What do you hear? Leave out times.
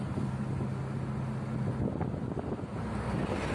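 A car driving along a road, heard from inside the cabin.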